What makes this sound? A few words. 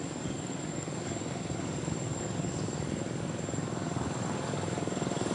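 engine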